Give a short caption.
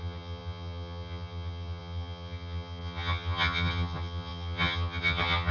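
Handling noise on a body-worn camera.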